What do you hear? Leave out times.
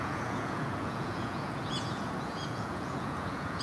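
Crows cawing now and then, with short high chirps of other birds, over a steady background rumble of outdoor noise.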